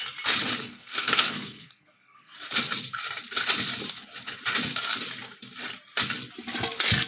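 Coins clinking and jingling against each other as handfuls are raked out of an opened coin bank onto a pile, with a brief pause about two seconds in.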